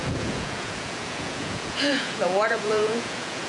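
Steady rushing noise of wind and sea on an open ship's balcony, with a woman's voice speaking briefly over it twice.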